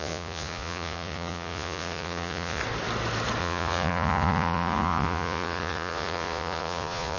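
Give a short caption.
Wind blowing across the microphone over choppy water lapping against a concrete seawall, with a steady low hum underneath.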